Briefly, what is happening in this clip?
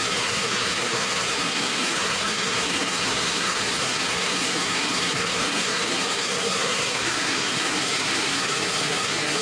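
HDPE raffia tape stretching line and its bobbin winders running: a steady machine whir with a few steady hum tones over it.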